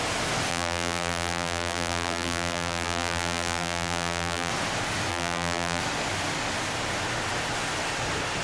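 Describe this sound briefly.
Car ferry's propeller wash churning the water as the ship pulls away from its berth: a loud, steady rushing over a low, steady hum from the ship's engines.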